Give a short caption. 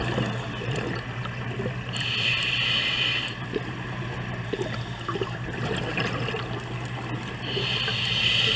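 Scuba diver breathing through a regulator underwater.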